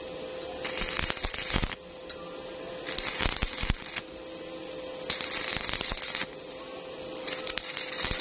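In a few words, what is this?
welding arc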